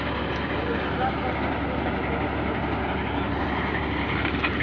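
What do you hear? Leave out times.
Heavy machinery running steadily, heard as a constant mechanical drone, likely the truck-mounted mobile crane's engine.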